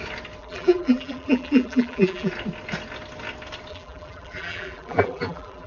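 Wet paper filter full of coffee grounds handled over a pot: a quick run of about ten short squeaky squelches, then a single knock about five seconds in.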